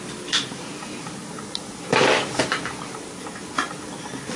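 A few light clicks and one louder short clatter, about two seconds in, from a compact mirror and makeup being handled.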